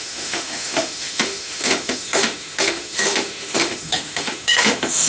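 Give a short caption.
Metal ladle stirring boiled potatoes and kidney beans into frying masala in a metal pot.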